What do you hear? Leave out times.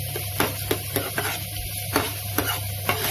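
Chopped onions sizzling in hot mustard oil in a pan, while a metal spatula stirs and scrapes them, making frequent irregular clicks against the pan. A steady low hum runs beneath.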